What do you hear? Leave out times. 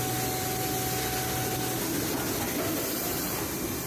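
Plastic injection moulding machine and its Sepro take-out robot running through a cycle: a steady mechanical hiss and hum.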